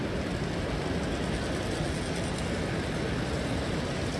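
Steady, even background din of a busy exhibition hall, while a model diesel locomotive hauling coaches runs along the layout's track.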